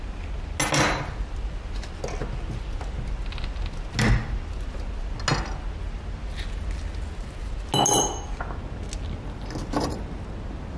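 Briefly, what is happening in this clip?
Small rusty steel parts of a pistol spark lighter clinking and tapping as they are handled and set down on a workbench.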